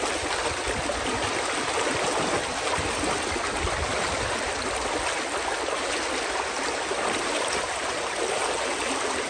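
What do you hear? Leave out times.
Water rushing steadily through a breach in a beaver dam as the pond drains.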